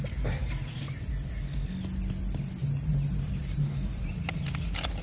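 Crickets chirring steadily in the grass over a low, steady hum, with one sharp knock near the end.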